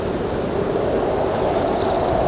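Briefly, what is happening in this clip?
Insects trilling steadily and high over a noisy background.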